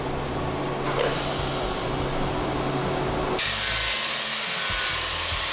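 TIG welding a tack on stainless steel frame tubing: a steady arc hiss with a low hum. About three and a half seconds in it switches abruptly to an angle grinder's disc grinding stainless steel plate, a louder, higher-pitched hiss.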